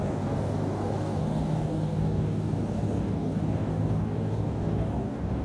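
Steady low rumble of street traffic with a constant engine hum, and wind buffeting the microphone.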